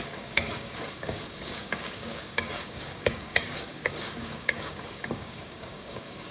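Diced carrots, onion and minced garlic sizzling in hot oil in an enameled Dutch oven while a wooden spatula stirs them, its strokes knocking and scraping against the pot at an irregular pace. The knocks stop a little past four and a half seconds in, leaving the steady sizzle.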